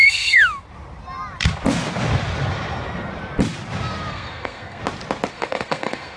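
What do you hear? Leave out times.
Consumer fireworks going off.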